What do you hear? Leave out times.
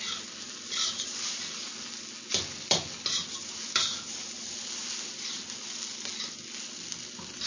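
Egg fried rice sizzling in a steel wok over a gas flame while a metal spatula stirs and tosses it, scraping and clacking against the pan.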